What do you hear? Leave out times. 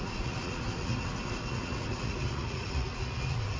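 Steady mechanical hum and rumble of a turning Ferris wheel, heard from inside its enclosed gondola, with a low drone and a few faint steady higher tones.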